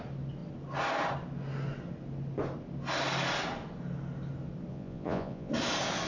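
A man breathing hard with exertion during leg raises: a quick breath in followed by a longer, forceful breath out, repeating about every two and a half seconds.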